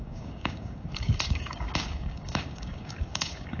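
Hot water poured from a small black camping kettle into a stainless steel cup, the trickle set against a handful of sharp pops from the wood fire burning beside it.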